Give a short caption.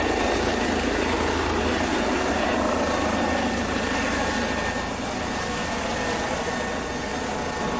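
Airbus H135 rescue helicopter lifting off and climbing away, its turbines and rotor running steadily at take-off power.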